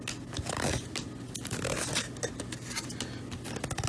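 Glossy trading cards flipped through by hand: faint, irregular clicks and short scrapes of card sliding against card.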